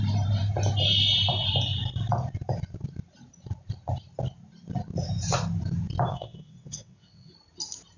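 Hand mixing chunks of cucumber with chili, mustard powder and salt in a stainless steel bowl: soft scrapes and clicks as the pieces rub and knock against the steel, dying away near the end.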